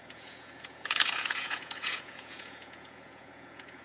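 Crunching of crisp potato sticks being chewed: a click or two, then a dense run of crunches about a second in that fades away.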